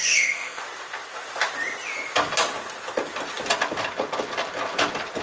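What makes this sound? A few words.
birds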